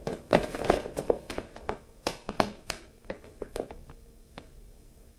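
Irregular light taps and clicks, many in the first few seconds and fewer after, over a steady low hum.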